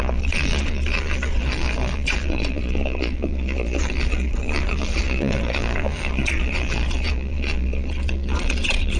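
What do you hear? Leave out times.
A person chewing food close to the microphone, with small clicks, rustles and the handling and tearing of fresh lettuce leaves, over a steady low hum.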